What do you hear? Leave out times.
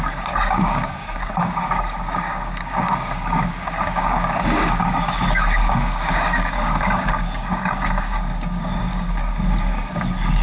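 Water rushing past the hull of a fast-sailing foiling sailboat, with spray slapping against the hull and camera housing in many short sharp hits over a steady low rumble.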